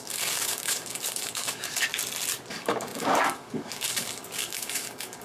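Paper and cardboard packaging rustling and crinkling as a small box and a card booklet are handled, with a louder rustle a little before three and a half seconds in and a sharp tap near the end.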